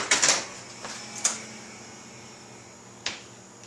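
Buttons on an oven's control panel being pressed to set it to 350°F: a quick run of sharp clicks in the first second, a couple more shortly after, and a last single click about three seconds in.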